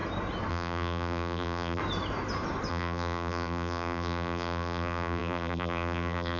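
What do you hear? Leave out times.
Small songbirds chirping in quick high series, over and over, above a steady low hum.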